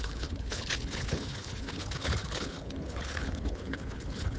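Irregular crackling and crunching as fresh rosemary sprigs are snapped and handled over the ribs, over a steady low rumble.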